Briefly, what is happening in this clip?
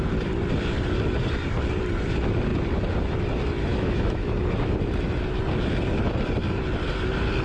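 2001 Kawasaki KX250 two-stroke dirt bike engine running under riding load, holding fairly steady revs with small rises and dips, with wind noise on the microphone.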